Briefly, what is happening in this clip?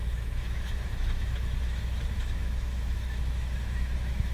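Scania truck's diesel engine running steadily, a low rumble heard from inside the cab, with faint light rattles.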